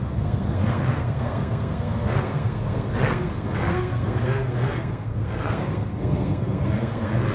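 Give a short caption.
Rotary-engined Mazda race cars running loudly at idle.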